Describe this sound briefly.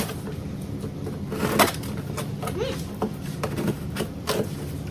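Scissors cutting and scraping through the packing tape on a cardboard box, in short scratchy strokes at irregular intervals.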